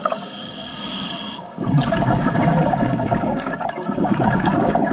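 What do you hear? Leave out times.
Scuba diver breathing through a regulator underwater.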